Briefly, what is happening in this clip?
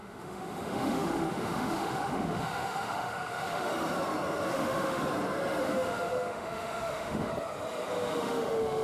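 Keikyu 2100-series electric train approaching and running close past at speed.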